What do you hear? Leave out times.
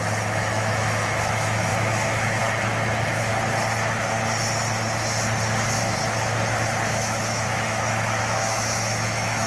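Sikorsky S-76 twin-turbine helicopter running on the ground with its rotors turning: a steady high turbine whine over the low drone of the rotors, holding level throughout.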